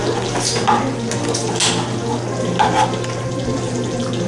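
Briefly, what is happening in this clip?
Chicken breast frying in butter and olive oil in a skillet.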